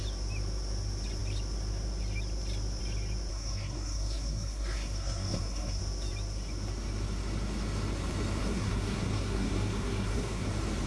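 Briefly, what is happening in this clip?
A vehicle's engine running steadily, heard from inside the car as a low hum.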